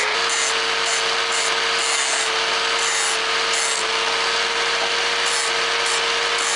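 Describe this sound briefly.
Handheld angle grinder running with a steady whine, its disc grinding along the edge of a curved serrated steel blade in repeated scraping passes.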